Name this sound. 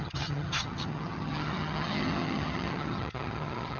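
aerosol spray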